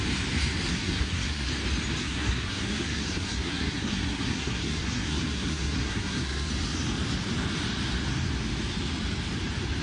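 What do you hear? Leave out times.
Freight train rolling past with a steady rumble and clickety-clack of its wheels on the rail joints.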